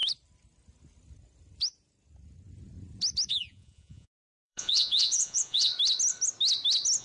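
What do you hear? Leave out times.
Cinereous tit (gelatik batu) singing bursts of rapid, repeated high notes.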